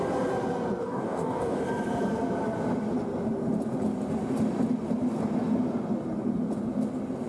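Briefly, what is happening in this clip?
ČD class 471 CityElefant double-deck electric unit running into the station along the platform, getting louder as it draws close. Its traction motors whine in several tones that fall slowly as it slows, over the noise of the wheels on the rails.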